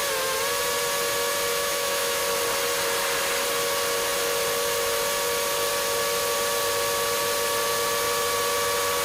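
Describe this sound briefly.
Racing quadcopter's four Racerstar 2403 2300KV brushless motors spinning HQ 5-inch three-blade props, heard from the onboard camera: a loud, steady high-pitched whine at near-constant throttle over a heavy rush of wind and prop wash.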